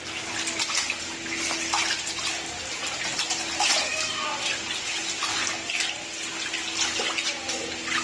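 Tap water running into a basin of water while hands swish and rub raw fish pieces in it, with frequent small splashes. A faint steady hum sits underneath.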